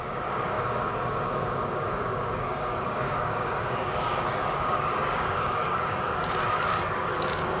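Airbus A320-214 jet engines running, a steady loud jet noise with a whining band through it.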